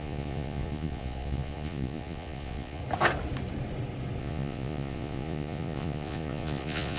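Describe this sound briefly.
Engine idling steadily.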